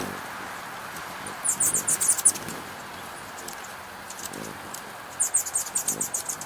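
Hummingbirds giving two bursts of rapid, high-pitched chattering, each about a second long, one about a second in and one about five seconds in, over a steady hiss of rain.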